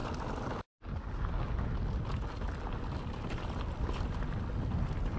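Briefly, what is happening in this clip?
Wind on the GoPro's microphone and the rumble and rattle of a mountain bike rolling over a rough trail, with many small clicks and knocks from the bike and stones.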